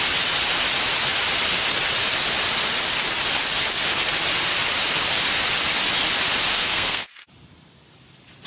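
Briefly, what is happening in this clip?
Belt grinder running with a steel blank pressed against the belt, grinding the paint off the steel: a steady hiss with sparks flying.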